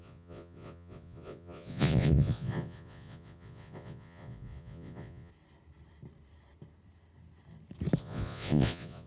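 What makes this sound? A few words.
pencil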